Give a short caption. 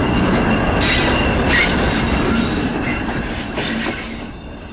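Diesel-hauled train heard from the coach behind the locomotive, with wheel clicks over the rail joints.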